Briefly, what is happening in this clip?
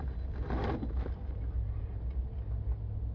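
Boomracing D90 scale RC crawler's electric motor and geared drivetrain whining in stop-start bursts of throttle as it climbs, with the tyres scraping and crunching through loose dirt, over a steady low rumble.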